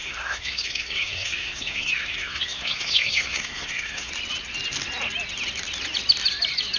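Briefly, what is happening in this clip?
Forest wildlife ambience.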